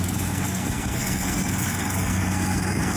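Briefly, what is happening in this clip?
Kubota DC-70 rice combine harvester's diesel engine running with a steady low hum, growing gradually louder.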